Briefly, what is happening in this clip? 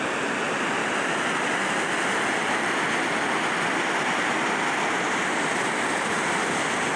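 Water pouring over a low dam spillway: a steady rushing hiss.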